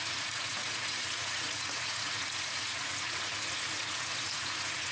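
Cornflour-thickened Manchurian gravy bubbling in a wok: a steady sizzling hiss, with a few faint taps.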